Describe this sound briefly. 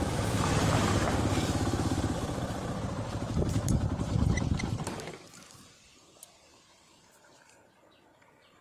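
Yamaha Lander motorcycle's single-cylinder engine running steadily while riding along a dirt road, with wind and road noise.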